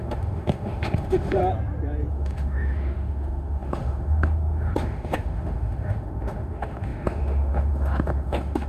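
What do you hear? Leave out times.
Tennis ball being hit back and forth on a hard court.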